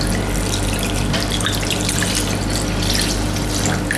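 Water pouring from a glass measuring jug into a metal saucepan of fruit peels, splashing and trickling steadily, over a steady low hum.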